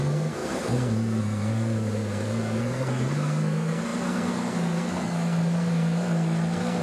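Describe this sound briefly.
Nissan Patrol GR Y60 engine revving hard under load while the 4x4 climbs a steep muddy slope.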